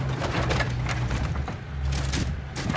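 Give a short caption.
Excavator bucket crushing a convertible car's body: metal crumpling and glass cracking in many sharp, irregular crunches, over the steady low drone of the excavator's engine.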